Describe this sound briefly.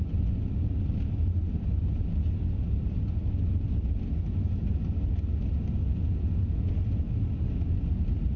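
Steady low rumble inside the cabin of an Airbus A380 taxiing on the ground, from the engines at low taxi thrust and the airframe rolling along the taxiway.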